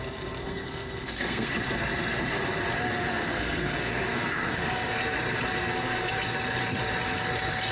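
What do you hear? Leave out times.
Rule 500 gallon-per-hour non-automatic electric bilge pump running as it pumps water out of a kayak's cockpit, water splashing from the discharge.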